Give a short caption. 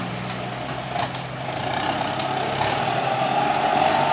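Kubota M9540 tractor's four-cylinder diesel engine running while it works soil with its front blade. Its pitch rises and falls several times as it takes load, with a steady higher drone over it.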